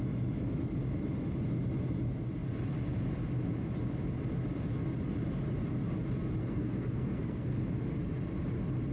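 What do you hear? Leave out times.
Steady cabin noise inside a Boeing 737-800 on approach: a low rumble from its CFM56-7B jet engines and the air rushing past the fuselage, with a faint steady high tone over it.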